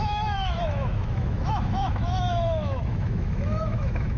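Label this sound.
roller coaster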